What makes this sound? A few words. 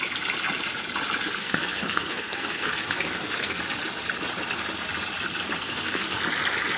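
running water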